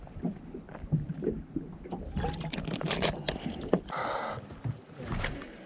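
Small boat rocking on the water, with scattered knocks and clicks from the hull and fishing gear being handled, and a short rushing burst about three and a half seconds in.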